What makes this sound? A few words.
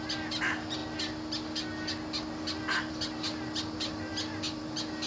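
bird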